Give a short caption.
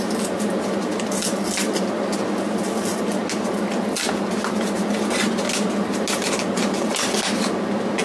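Small paper parts envelopes handled and opened by hand: irregular paper crinkling and rustling with scattered sharp clicks.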